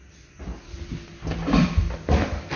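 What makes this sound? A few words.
footsteps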